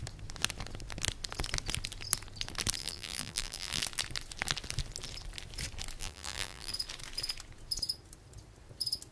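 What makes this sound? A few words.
pen writing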